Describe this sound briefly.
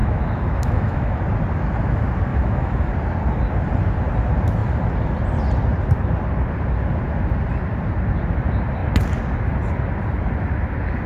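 Steady low rumble of traffic on the elevated highway overhead, with a few sharp slaps of a volleyball being hit.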